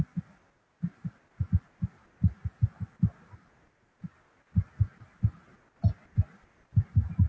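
Stylus writing on a tablet screen, picked up as irregular soft low thuds, several a second, with one sharper click about two-thirds of the way through.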